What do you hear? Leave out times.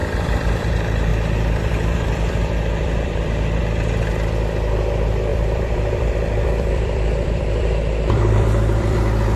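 Massey Ferguson tractor's diesel engine running steadily under load, pulling a trolley full of soil.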